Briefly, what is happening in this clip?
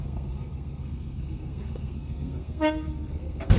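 Interior of a Choshi Electric Railway electric train running along the line: a steady low rumble of wheels and running gear on the track, broken by a few sharp clicks and knocks.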